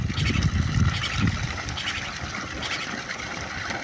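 Thin stream of water pouring from a borewell outlet pipe and splashing on the ground, a faint steady splashing. Low wind or handling rumble on the microphone in about the first second and a half.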